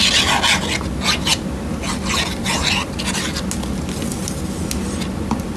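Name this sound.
glue bottle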